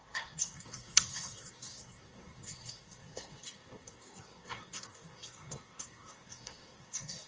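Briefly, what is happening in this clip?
Close eating sounds: chewing and lip smacks, a scattered run of wet clicks.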